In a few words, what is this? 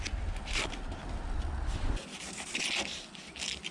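aluminium foil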